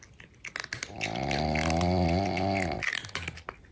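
A long, low buzzing snore that starts about half a second in and lasts nearly two seconds, with faint clicks around it.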